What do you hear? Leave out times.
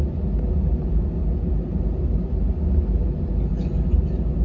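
Cabin noise of an Airbus A320 taxiing: a steady low rumble from the engines at idle and the aircraft rolling along the taxiway, with a faint steady hum and a few small clicks.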